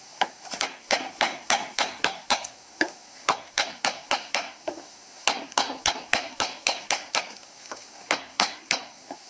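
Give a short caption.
Quick, sharp taps on the steel-capped end of a Japanese carving gouge's handle, driving the gouge through wood to hollow a ladle's bowl.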